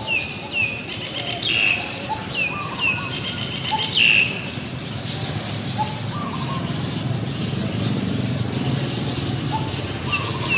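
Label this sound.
bird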